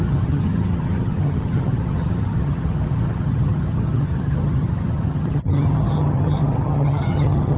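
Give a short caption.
Outdoor ambience of a steady low hum with a few short, high bird chirps.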